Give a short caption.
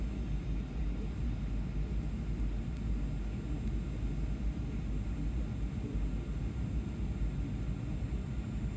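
Cabin noise of a Boeing 737-800 on final approach, heard from inside the cabin: a steady low rumble of its turbofan engines and the airflow, with faint steady high-pitched tones above it.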